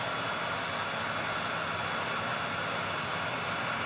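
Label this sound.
heat gun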